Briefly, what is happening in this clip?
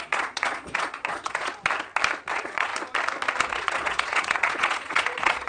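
A theatre audience applauding, many hands clapping steadily, after the performance ends.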